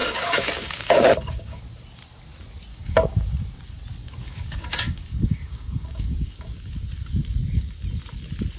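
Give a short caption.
Food sizzling in hot oil in a pan as it is stirred, with a spoon clicking and scraping against the pan.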